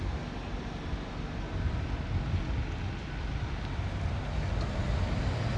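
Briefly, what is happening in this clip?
Road traffic passing close by: steady tyre and engine noise.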